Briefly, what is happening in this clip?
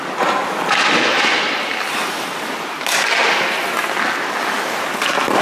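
Goalie skate blades scraping and cutting the ice in sudden bursts.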